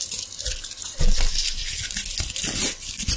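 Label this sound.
rose petals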